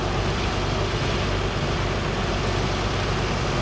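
Diesel engine of a sport-class pulling tractor running loudly and steadily, with no revving.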